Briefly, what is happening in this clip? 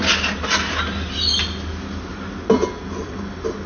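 Small silkie chicken eggs being tapped and cracked on the rim of a stainless steel mixing bowl: scattered sharp knocks.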